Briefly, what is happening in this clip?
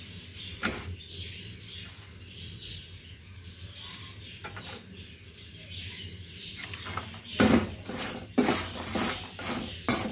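Crisp fried roti pieces crunching and rustling as a wire spider skimmer stirs them in a metal wok.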